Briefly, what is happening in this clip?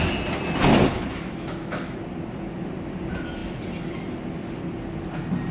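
SkyTrain suspended monorail car standing with its doors open, its onboard equipment humming steadily.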